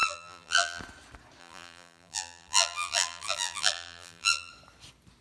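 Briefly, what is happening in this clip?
Squeaker in a plush dog toy squeaking under a German Shepherd puppy's bites.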